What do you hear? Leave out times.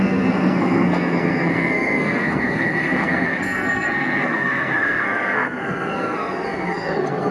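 Electric passenger train running, heard from the driver's cab: a steady rumble of wheels on track under a whine from the traction equipment.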